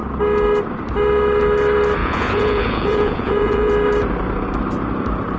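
A vehicle horn honking five times in quick succession, with short and second-long blasts in a two-note tone. Underneath runs the steady rumble of engines in slow road traffic.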